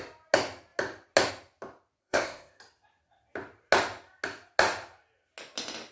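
A small hammer tapping repeatedly on a seized embroidery-machine part to knock it free, about a dozen sharp knocks at roughly two a second with a short pause about two and a half seconds in. The part is jammed by old thread wound tightly into it.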